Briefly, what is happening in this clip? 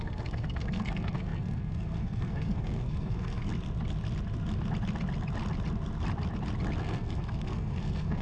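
Steady low rumble of wind buffeting the microphone of a camera on a moving bicycle, mixed with a hiss of road noise.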